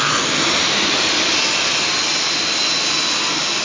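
Circular saw switched on, spinning up within a fraction of a second and then running at a steady whine, its blade cutting into a timber beam.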